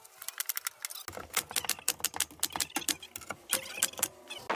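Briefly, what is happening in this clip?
Pneumatic nail gun firing into plywood panels.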